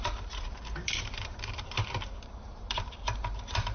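Small screwdriver ticking and clicking as screws are backed out of a Lenovo T430 laptop's metal chassis, with light handling knocks; irregular small clicks, a few sharper than the rest.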